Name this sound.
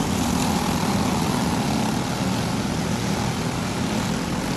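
go-kart engine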